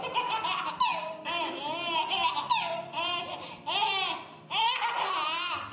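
A baby laughing hysterically: a long string of high-pitched belly laughs that break off briefly about four seconds in, then start again.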